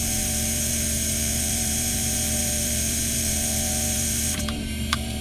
Old crashed hard drive
ambient, computer, disk, drive, fail, H1N, hard, hard-drive, hdd, machine, motor, rattle, scraping, Zoom